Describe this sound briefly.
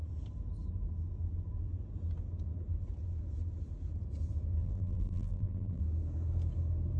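Steady low rumble of a car's engine and tyres heard from inside the cabin while it drives along a road.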